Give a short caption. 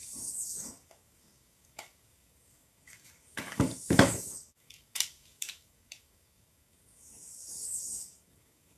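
Plastic cell holder of a dismantled Ryobi battery pack, loaded with lithium-ion cells, being handled, with knocks and clunks against the workbench.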